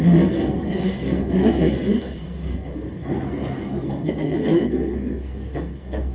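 Enoden electric train heard from inside the carriage, rumbling as it slows into a station. The low rumble dies away near the end as the train comes to a stop.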